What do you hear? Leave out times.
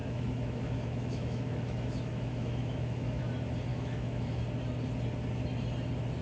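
Miller E2 furnace running in cooling mode, its blower giving a steady, unchanging low hum.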